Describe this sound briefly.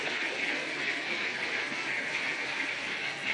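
Outdoor ambience: a dense, steady, high-pitched chirring chorus that flickers continuously.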